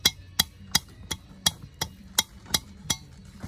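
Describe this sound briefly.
Wooden pestle pounding in a metal mortar.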